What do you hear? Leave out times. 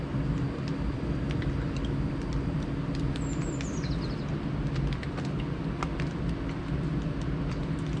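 A few sharp metal clinks of camping cookware and utensils over a steady low hum.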